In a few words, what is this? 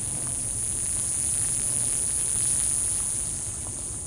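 ambient rumble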